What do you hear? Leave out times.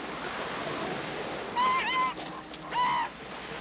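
Surf washing and breaking in a steady rush. Short high calls sound over it.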